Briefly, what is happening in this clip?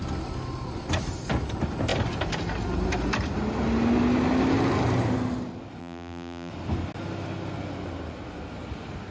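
Garbage truck diesel engine running and revving to drive the hydraulics as the arm lifts a cart.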